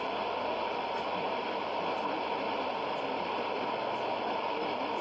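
Shortwave AM reception on a Sony ICF-2001D receiver: a steady hiss and static from a weak signal, with no clear speech coming through and a faint tick about once a second.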